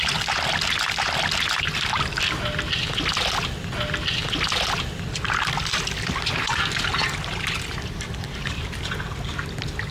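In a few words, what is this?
water splashing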